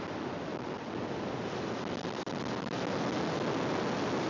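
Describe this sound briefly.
Longboard run down an asphalt street.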